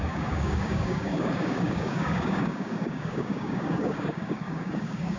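Airbus A320 jet engines running as the airliner rolls along the runway: a steady, loud rumbling roar, broken by a brief dropout just after the start.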